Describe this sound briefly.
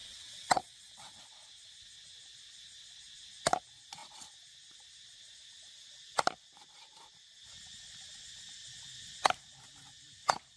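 Steady high-pitched insect chorus.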